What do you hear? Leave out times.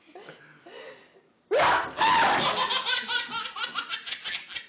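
Baby laughing hard in long runs of quick laughs.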